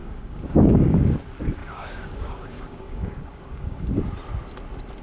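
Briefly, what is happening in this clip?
Wind buffeting the action camera's microphone in repeated low gusts, over steady road and traffic noise.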